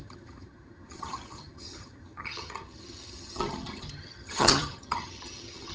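Hand-pump plunger worked over a blocked bath waste under a little water: water sloshing and gurgling around the rubber cup as the handle is pumped, with a short, loud gush of water and air about four and a half seconds in.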